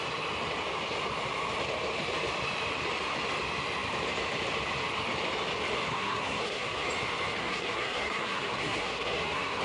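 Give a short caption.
Express passenger train of ICF coaches running past at speed: a steady loud rush of steel wheels on the rails.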